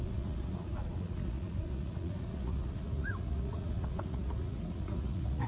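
Steady outdoor background rumble and hiss, with one short high chirp that rises and falls about three seconds in.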